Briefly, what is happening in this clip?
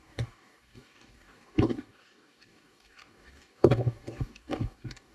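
Knocks and clatter of a cordless drill body and a small screwdriver being handled and set down on a wooden tabletop while the drill housing is put back together: a handful of separate bumps.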